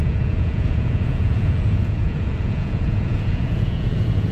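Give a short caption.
Steady road noise inside a car driving at highway speed: a low rumble with an even hiss above it, unchanging throughout.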